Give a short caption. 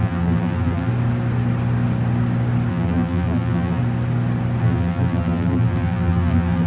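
Danby DWM17WDB portable top-load washer on its spin cycle: a steady motor hum with the drum spinning.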